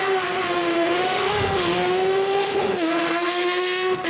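Rally car engine running loud at high revs as the car passes, the engine note held high and fairly steady, with a brief drop in pitch about four seconds in.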